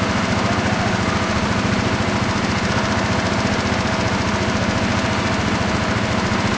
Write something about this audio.
20211010 PlaçaCentreCivicCarrer Humans Traffic Noisy Annoying
Urban Ambience Recording at the square in front of the Baró de Viver Centre Cívic, by Caracas Street, Barcelona, October 2021. Using a Zoom H-1 Recorder.
Annoying, Humans, Noisy, Traffic